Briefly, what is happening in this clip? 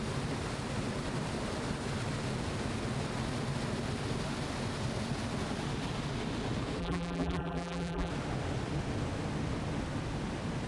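Waterfall plunging onto rock into a churning pool: a loud, steady rush of falling water.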